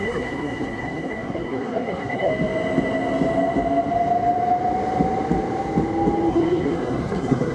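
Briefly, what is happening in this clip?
Southeastern Class 376 Electrostar electric train pulling away from the platform: its traction motors whine, rising steadily in pitch as it accelerates, over a steady high tone. Later comes a rhythmic clatter of the wheels over the rail joints as the coaches roll past.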